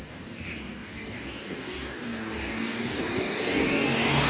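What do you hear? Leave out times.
A motor vehicle passing close by.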